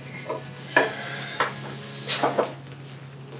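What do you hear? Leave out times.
Scattered light clicks and clinks, about half a dozen, as curved wooden parts and their small hardware are handled and fitted together, over a steady low hum.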